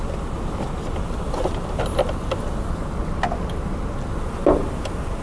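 A few light clicks and knocks of hands handling the plastic engine air filter box, with one sharper knock about four and a half seconds in, over steady background noise.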